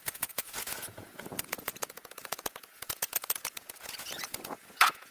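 Hand tools hacking and scraping through thick grass and thorny brush: a fast, uneven run of sharp clicks and snaps, with one louder sharp crack about four and a half seconds in.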